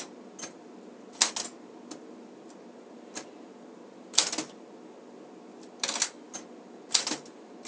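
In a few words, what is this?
typewriter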